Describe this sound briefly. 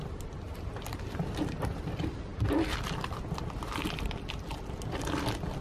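Clear slime mixed with snowflake-shaped sequins being squeezed and kneaded by hand, giving crunchy, crinkly crackles in irregular bursts.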